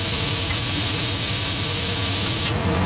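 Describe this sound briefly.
Steady buzzing hiss of an electric arc on a steel H-beam, welding or plasma cutting, in stretches that cut in and out abruptly.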